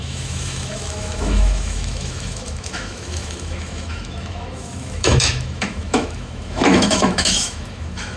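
Dosa batter sizzling faintly on a hot griddle as it is ladled out, over a steady low hum. Two bursts of sharp metal clinks, about four and a half and six and a half seconds in, from a steel ladle knocking against metal.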